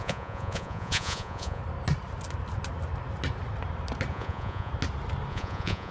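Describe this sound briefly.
Basketball bouncing on an asphalt driveway.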